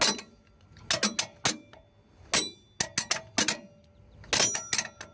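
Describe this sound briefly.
Steel tools striking and knocking against metal parts inside a steel steering clutch housing: about fifteen sharp clinks and clangs at irregular spacing, some in quick runs of two or three, each leaving a brief metallic ring.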